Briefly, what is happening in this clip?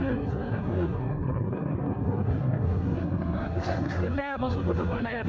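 Motorcycle engine running steadily on the move, with wind buffeting the microphone.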